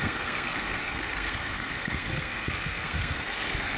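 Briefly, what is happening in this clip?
Steady rush of water streaming along a sailing yacht's hull and churning in its wake, with wind buffeting the microphone. A few sharp knocks sound over it.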